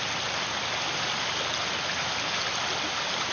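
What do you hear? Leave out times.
River water flowing and rippling past the bank, a steady rushing noise.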